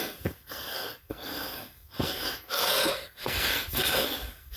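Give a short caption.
A person's heavy, quick breathing close to the microphone, in and out in short rasping bursts: out of breath from climbing steep stone steps. A few sharp taps come in between.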